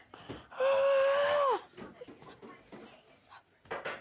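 A person's voice giving one held, high-pitched cry about a second long, falling in pitch as it ends, with light shuffling and handling noise around it.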